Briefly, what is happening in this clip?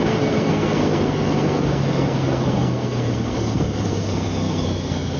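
Motorcycle engine at track speed, seen from onboard.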